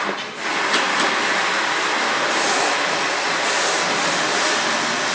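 A loud steady hissing, rushing noise that starts about half a second in and stops shortly before the end, with brighter surges of hiss partway through.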